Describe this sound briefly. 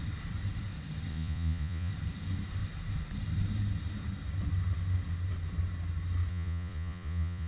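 Wind buffeting the microphone of a skier descending a powder slope.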